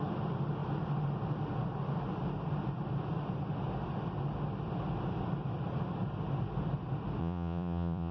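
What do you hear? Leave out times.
Automatic car wash running over the car, heard from inside the cabin: a steady hum and hiss from the gantry's machinery and water spray, with no breaks or changes.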